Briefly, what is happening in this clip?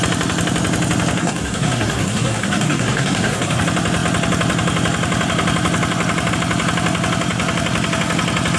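Single-cylinder Yanmar diesel engine of a two-wheel hand tractor chugging steadily under load while it ploughs a flooded rice paddy.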